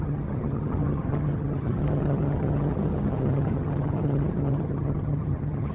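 Wind buffeting the microphone over a steady low road rumble, as heard from a moving vehicle.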